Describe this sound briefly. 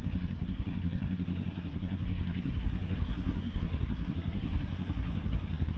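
Kawasaki Ninja 400's parallel-twin engine running steadily under the rider.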